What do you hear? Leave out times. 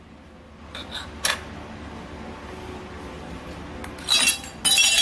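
Thin metal cut-outs clinking and clattering against a metal licence plate as they come off and are put back on a magnetic plate frame: scattered sharp clicks.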